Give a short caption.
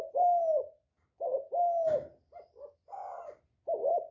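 Spotted dove cooing in a cage, used as a decoy call bird.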